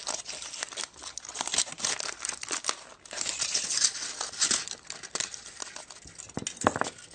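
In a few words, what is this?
foil wrapper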